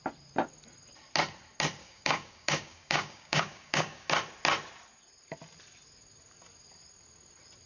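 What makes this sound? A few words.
hammer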